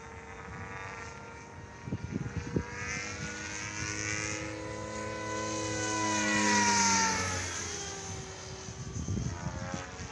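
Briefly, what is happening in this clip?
Gaui R5 radio-controlled helicopter in flight: a steady whine from its motor and rotors.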